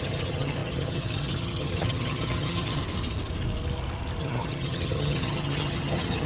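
Honda outboard motor idling steadily: a low rumble with a steady hum over it.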